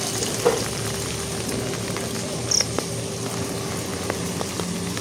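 Rainwater trickling and splattering out of a tipped-over clay flowerpot onto waterlogged ground, a steady soft water noise with a faint hum under it and a couple of light knocks.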